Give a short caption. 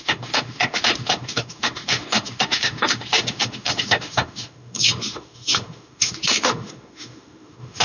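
A deck of oracle cards being shuffled by hand: a rapid, irregular run of light papery clicks and flicks.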